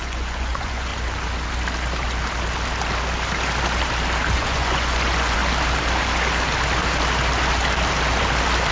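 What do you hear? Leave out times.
A steady rushing noise, like running water or rain, that grows gradually louder throughout, over a faint low hum.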